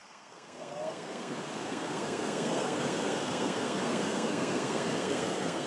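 A steady rushing noise, like wind or moving water, swells up about half a second in and holds at a constant level.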